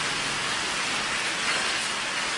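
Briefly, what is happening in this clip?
Hard, steady rain pounding on a tin roof and splashing on the flooded street.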